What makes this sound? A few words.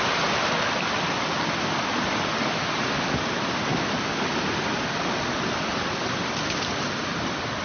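creek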